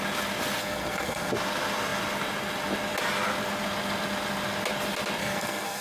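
Metal lathe running, turning an aluminium bar, with a steady motor hum. Several short sharp clicks come through, three of them close together about five seconds in.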